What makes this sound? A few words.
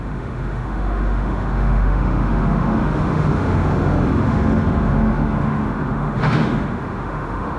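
vehicle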